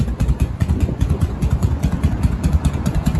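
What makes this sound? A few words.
motorcycle engine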